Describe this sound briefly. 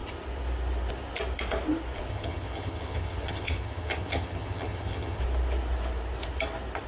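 Irregular sharp metallic clicks and taps of a screwdriver and small screws as an aluminium carburetor adapter plate is screwed down on a scooter engine, over a low steady hum.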